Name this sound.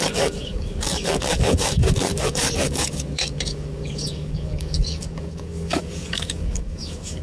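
pruning saw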